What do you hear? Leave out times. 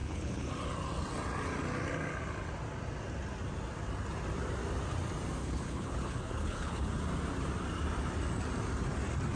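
City road traffic.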